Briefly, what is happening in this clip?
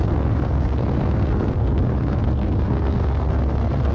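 Single-engine propeller airplane in flight: the engine and propeller run at a steady drone, mixed with heavy wind rush on the outside-mounted camera's microphone.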